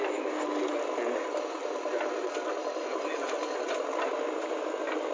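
Heavy diesel machinery running steadily: a JCB backhoe loader working beside a tractor. There is a sharp knock right at the start and scattered light clicks after it.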